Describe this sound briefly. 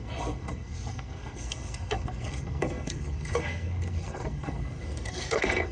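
Scattered clicks and knocks of a carbon fiber front fender and its clips and fasteners being fitted by hand onto an Infiniti Q50.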